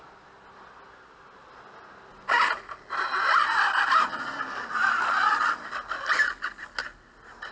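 Arrma Kraton RC truck driving off across a grass lawn: a rough, fluctuating motor whine and tyre noise that starts about two and a half seconds in after a quiet opening, then fades out near the end.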